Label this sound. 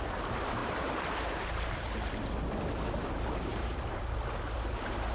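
waves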